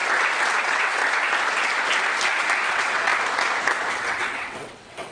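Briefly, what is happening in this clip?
Audience applauding and cheering as a lightning talk ends.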